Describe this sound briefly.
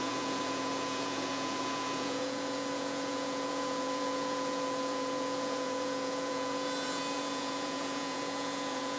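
Spindle shaper and its power feeder running steadily with a constant hum, while a cabinet door panel is fed past the cutter to profile its edge.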